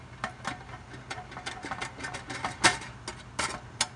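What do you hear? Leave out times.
Small metallic clicks, taps and scrapes of hands working a wire's spade connector onto a thermostat terminal on an Amana dryer's sheet-metal heater housing.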